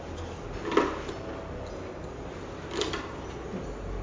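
Two brief knocks or clunks, about a second in and again about three seconds in, over quiet room tone.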